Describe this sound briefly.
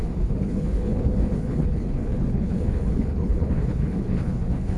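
Car interior noise while driving on a wet road: a steady low rumble of engine and tyres.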